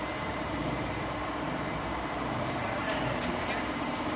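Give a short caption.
Energy storm amusement ride running, a steady mechanical hum from its drive machinery with a thin, constant high whine as the gondola arms spin and swing.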